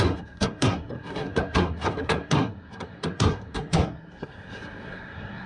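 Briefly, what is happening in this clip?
A run of sharp metal knocks and taps.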